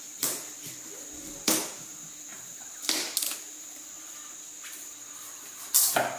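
About half a dozen sharp cracks and crunches at uneven intervals, like something hard and woody splitting, over a steady high insect drone.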